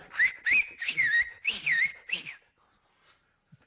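A man whistling a short run of high, swooping notes, with a few sharp clicks among them, stopping about two and a half seconds in.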